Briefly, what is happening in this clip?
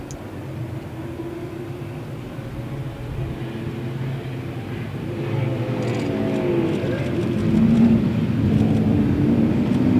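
A pack of racing muscle cars approaching and passing in a close bunch, many engines running at once. The combined engine noise grows steadily louder.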